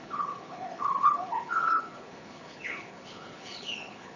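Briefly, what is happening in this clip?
Pied butcherbird singing: phrases of short whistled notes that slide up and down.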